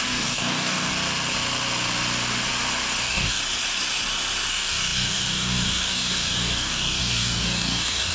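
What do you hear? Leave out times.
Cordless drill running continuously as its bit bores into the metal wall of a gun safe.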